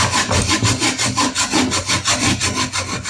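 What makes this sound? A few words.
pan scrubbing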